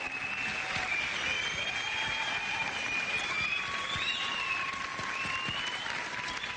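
Studio audience applauding steadily after a dramatic monologue, with high held notes sounding over the clapping.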